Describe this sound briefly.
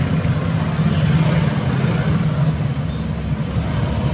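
Street traffic: cars, a small truck and motor scooters passing with their engines running.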